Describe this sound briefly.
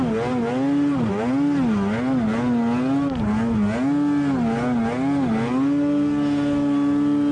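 2024 Polaris 9R snowmobile's two-stroke engine working hard on a steep climb in deep snow. The note holds steady for stretches and keeps dipping briefly and coming back as the throttle is chopped and reapplied.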